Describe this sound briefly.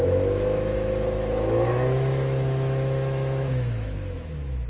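Subaru WRX STI's EJ20 turbocharged flat-four, breathing through an HKS full-titanium exhaust, revved from idle in a stationary test.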